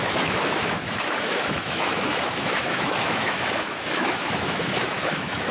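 Water rushing and splashing along a moving boat's hull, the bow wave surging in irregular gushes, with wind buffeting the microphone.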